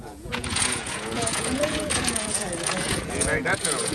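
Domino tiles clattering against each other and the wooden board as they are shuffled: a dense run of small clicks that starts about half a second in and keeps going.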